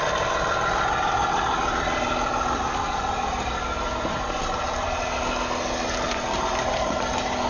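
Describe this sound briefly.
Large-scale model train running on outdoor track: a steady engine-like mechanical drone with a light rattle.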